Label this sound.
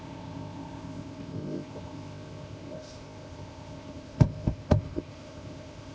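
moan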